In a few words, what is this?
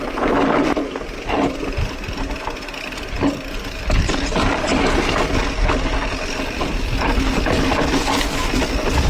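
mountain bike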